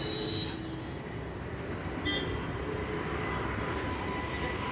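Road traffic rumbling steadily, with a short vehicle horn toot at the start and another brief toot about two seconds in.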